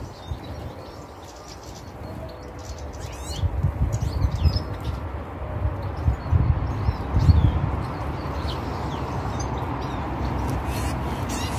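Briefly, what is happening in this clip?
Small finches chirping and twittering around garden bird feeders in short, scattered high calls.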